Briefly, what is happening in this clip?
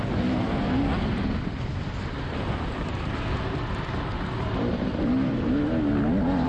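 TM 300 motocross bike's engine heard from the rider's helmet, revving up and down repeatedly as the throttle is opened and rolled off around the track, over a steady rush of wind and track noise.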